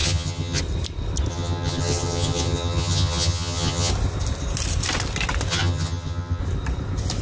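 Dry, charred bamboo stems and twigs crackling and snapping as a hand reaches in through a burnt bamboo clump, with a few sharper cracks about four and a half to five and a half seconds in, over a steady low rumble.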